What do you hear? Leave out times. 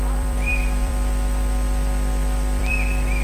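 Steady electrical mains hum and buzz made of many fixed tones.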